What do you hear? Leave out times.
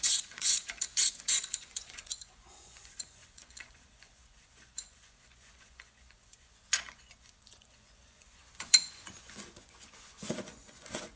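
Socket ratchet wrench clicking as a bolt on the engine's AC belt tensioner is turned.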